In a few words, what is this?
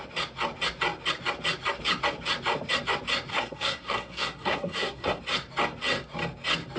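hand plane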